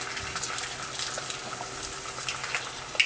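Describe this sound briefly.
Eggs frying in a nonstick pan, a steady sizzle with scattered sharp taps of shells and pan. A steady hum runs underneath.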